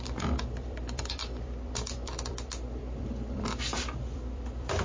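Irregular light clicks and taps, in small clusters, with a sharper click about half a second in and another near the end, over a steady low hum.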